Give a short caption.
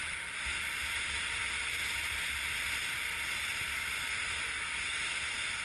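Polaris 800 Dragon snowmobile's two-stroke twin running at high revs on a steep climb, its pitch wavering as the throttle is worked.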